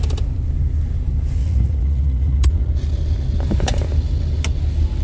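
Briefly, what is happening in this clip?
Inside the cabin of a 1978 Cadillac Sedan deVille driving slowly: the V8 and tyres make a steady low rumble. A few sharp clicks and knocks cut through it.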